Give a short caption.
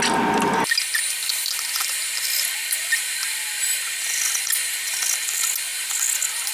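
Kitchen knife cutting through a raw whole chicken: faint, scattered slicing and squelching of skin and flesh.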